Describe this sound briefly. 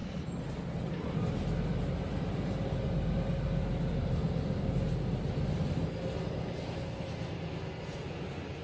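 Cabin noise inside a MAN A22 diesel city bus on the move.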